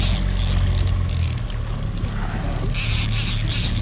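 A charter boat's engine drones steadily and eases off about one and a half seconds in. Stretches of high hiss come and go over it, near the start and again near the end.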